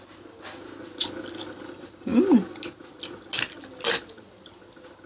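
Eating sounds: a metal spoon clicking a few times against a paper food cup, with a sharp click about four seconds in the loudest, and a short hummed sound about two and a half seconds in that rises and falls in pitch.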